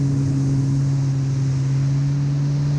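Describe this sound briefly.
WaveRunner personal watercraft engine pulling away.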